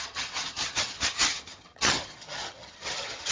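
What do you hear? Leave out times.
Corrugated iron sheets rattling and clanging as a small shack is torn apart by hand: a quick, uneven series of metallic crashes.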